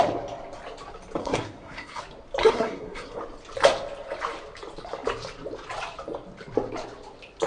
Kuopio, Finland - harbour-wave-boat-rhythm-play
During ANTI festival in Kuopio 2016 the artist LAB launched the concept of 'overmapping'. This also contains a 'Sound memory' layer. This recording was a memory of many locals.
28 October